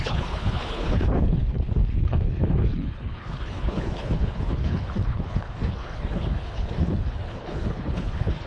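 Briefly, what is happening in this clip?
Strong wind buffeting the microphone.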